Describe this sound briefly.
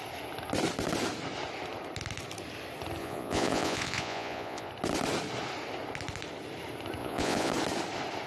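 Fireworks display.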